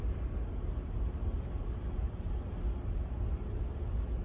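Steady low rumble of a ferry's engines and hull heard from inside the ship, with a faint even hum over it; it drops away suddenly near the end.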